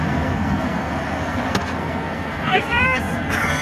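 Steady low road and engine noise inside a car's cabin, with a faint click near the middle.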